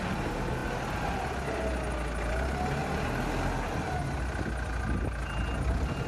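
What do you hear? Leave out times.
Kaystar Pioneer45 4.5-ton four-wheel-drive all-terrain forklift running steadily while driving over rough ground, its pitch wavering up and down.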